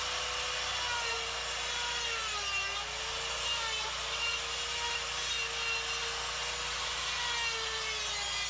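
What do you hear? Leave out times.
Electric die grinder with a coarse burr cutting and rounding wood on the branches of a carved tree. Its motor whine holds steady and dips briefly in pitch again and again as the burr bites in.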